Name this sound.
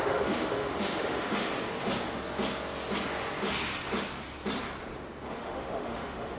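machinery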